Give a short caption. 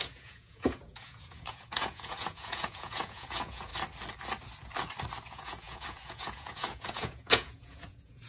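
Paper banknotes rustling and flicking as they are counted by hand and slipped into a cash holder, with irregular clicking key presses on a round-keyed desk calculator.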